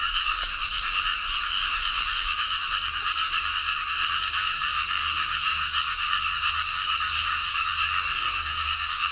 Zhonggua Rd., TaoMi Li, Puli Township - Frogs and Insects sounds
Early morning, Bird calls, Croak sounds, Insects sounds, Frogs sound
Puli Township, Nantou County, Taiwan